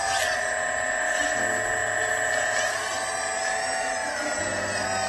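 Hydraulic pump and electric motor of an RC hydraulic excavator whining steadily. The pitch shifts in small steps a few times as the load changes.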